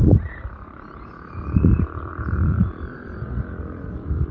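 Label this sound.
frogs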